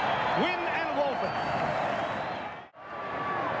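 Rugby league crowd cheering and shouting after a try, with a few single voices calling out about a second in. The sound drops away to almost nothing for a moment near the end, then the crowd noise comes back.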